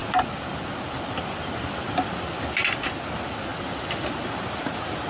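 A few sharp knocks over a steady low hiss: two close together at the start, then a double knock a little under three seconds in.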